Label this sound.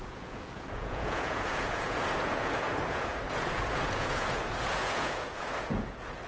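wind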